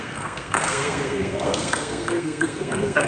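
Table tennis ball bouncing in a run of short, light clicks, one about half a second in and several more spaced irregularly in the second half, over background voices.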